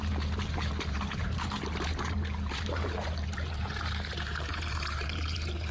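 Hand net being worked through a shallow muddy stream: water splashing and sloshing with many small knocks, then pouring and trickling off as the net is lifted out. A steady low rumble runs underneath.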